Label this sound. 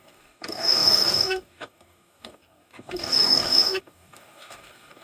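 winch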